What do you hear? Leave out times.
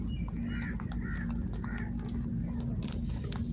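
Rabbits crunching dry feed pellets: many small crisp clicks of chewing and biting. Short runs of bird calls come in now and then over a steady low background hum.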